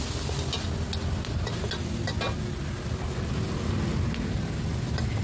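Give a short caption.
Instant noodles and vegetables being stir-fried in a steel wok: a metal spatula scrapes and clanks against the wok again and again over a continuous sizzle, with a steady low rumble underneath.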